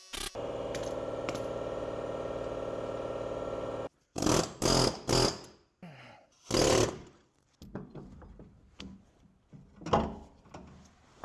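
Pneumatic air hammer hammering steadily for about three and a half seconds against the BMW E46's rear hub, driving the axle shaft's splines loose from it. Four short bursts of noise and a few light knocks follow.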